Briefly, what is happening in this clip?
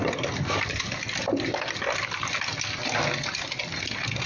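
A 20 HP twin-shaft plastic shredder running, its interleaved cutter discs crunching and cracking polyethylene jugs. Sharp cracks of the plastic sound over a steady mechanical rumble.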